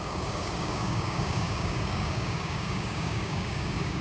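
Surf breaking on the beach, with wind buffeting the microphone: a steady, loud rushing noise.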